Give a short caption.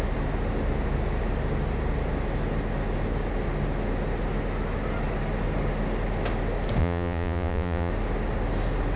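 Bombardier Talent diesel multiple unit standing at the platform with its diesel engines idling: a steady low rumble.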